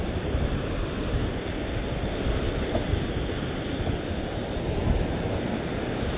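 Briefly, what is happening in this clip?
Steady wind rumble on the microphone mixed with surf washing up the shore.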